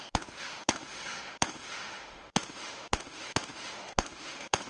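Shotgun fired in a fast string of about eight shots, spaced roughly half a second to a second apart, each shot followed by a short echo.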